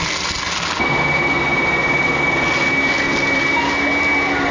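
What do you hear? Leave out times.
Two cordless brushless stick vacuums, a Ryobi HP and a HART, running side by side with a steady high motor whine over the hiss of suction as they pick up scattered dirt and debris.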